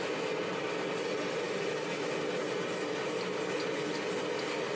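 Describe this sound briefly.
Gas burner under a lead-melting pot burning with a steady hiss. Over it come sharp metal knocks and taps.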